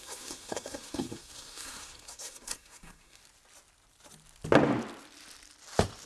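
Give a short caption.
Plastic wrap crinkling and styrofoam packaging rubbing as a plastic-wrapped remote box is lifted out of its foam packaging, with small knocks.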